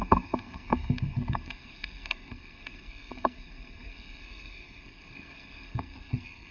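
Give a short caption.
Muffled handling noise from a GoPro dive housing on a camera pole: a faint steady hum.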